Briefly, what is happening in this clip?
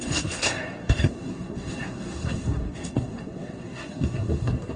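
Scraping, rustling and irregular knocks of a person clambering and squeezing through a tight rock passage, clothing and gear rubbing against stone.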